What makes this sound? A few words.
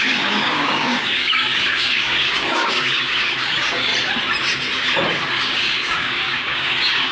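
budgerigar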